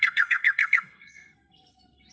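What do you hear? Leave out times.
Yellow-vented bulbul singing.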